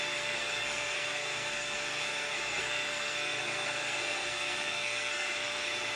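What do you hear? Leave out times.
Stick (immersion) blender running steadily in soap batter.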